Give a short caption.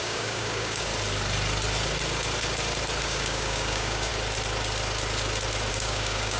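Electric arc welding on a steel I-beam.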